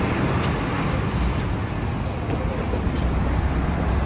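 A road vehicle running, a steady low rumble of engine and road noise.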